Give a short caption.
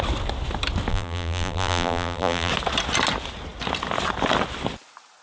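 Rustling, scraping and clicking of bike pannier bags and a fabric stuff sack being handled and pulled out, in short irregular bursts.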